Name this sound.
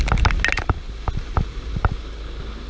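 knocks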